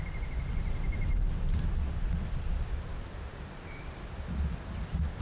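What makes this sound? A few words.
wind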